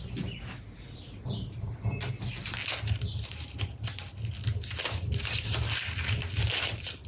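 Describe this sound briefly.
Dry onion skins crackling and rustling as an onion is peeled with a small knife, in quick irregular scratchy strokes.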